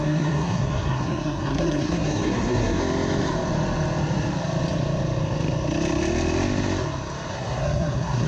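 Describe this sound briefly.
On-board sound of a Honda CRF dirt bike's single-cylinder four-stroke engine being ridden hard, its pitch rising and falling again and again as the throttle opens and closes.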